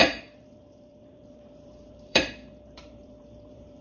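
Metal forks clinking against a dish while pulling apart a cooked pot roast: two sharp clinks about two seconds apart, with a fainter tick between them.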